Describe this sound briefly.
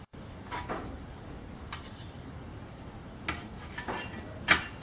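Light metallic clinks and scrapes of a thin sheet-metal fuel tray being handled and slid into the firebox of a small brass-and-steel model steam engine.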